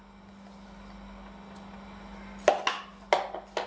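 About four sharp knocks or clicks in quick succession in the last second and a half, over a steady low hum.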